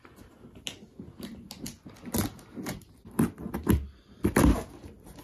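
A cardboard shipping box being opened by hand: a run of short, irregular crackles and scrapes from the packing tape and cardboard flaps, with one loud rip about four seconds in.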